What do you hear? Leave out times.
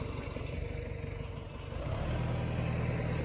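John Deere 555 crawler loader's diesel engine running steadily at idle, freshly started after years sitting.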